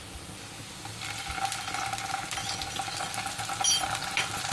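Sliced onions sizzling in hot oil in a kadai as ginger-garlic paste is scraped in and stirred; the sizzle grows louder about a second in. A ringing metal clink and a sharp tap come near the end.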